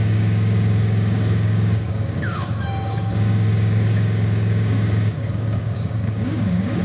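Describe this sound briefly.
Live hardcore punk band playing through loud, heavily distorted guitar and bass in a low, droning riff that shifts in blocks.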